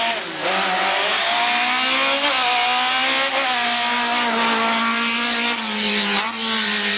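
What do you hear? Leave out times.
Race car engine revving hard up and down again and again through the slalom gates, pitch climbing and dropping with each throttle lift and gear change, with tyre squeal.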